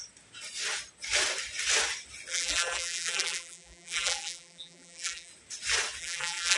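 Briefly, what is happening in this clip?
Thin white paper rustling and crinkling faintly in irregular bursts as hands crumple and fluff a stack of cut sheets.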